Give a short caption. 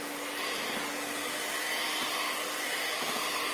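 Electric hand mixer running at a steady speed, its beaters whisking thick egg-and-flour cake batter in a bowl.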